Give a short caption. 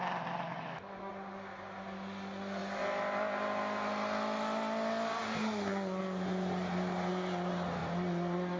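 Lada 2107 rally car's four-cylinder engine run hard at high revs.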